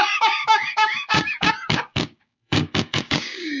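A man laughing hard for about the first second, then a string of sharp knocks or slaps, a brief silence, a few more knocks and a breath near the end.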